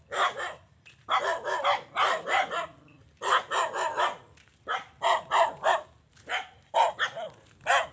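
A dog barking over and over, in short runs of barks with brief pauses between them.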